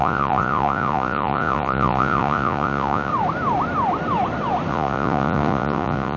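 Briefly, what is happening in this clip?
Emergency vehicle siren in fast yelp mode.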